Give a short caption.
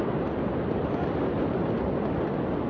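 Loud, steady rushing noise with no distinct events.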